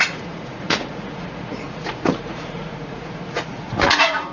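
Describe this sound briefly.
Scattered metal knocks and clanks from hand tools and parts being handled at a car wheel, about half a dozen separate hits.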